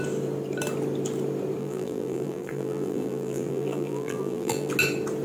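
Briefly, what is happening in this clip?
Eating noodle soup: wooden chopsticks and a metal spoon stirring and tapping in a white ceramic bowl.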